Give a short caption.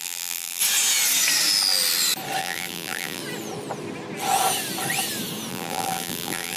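Electric miter saw cutting through a hardwood board.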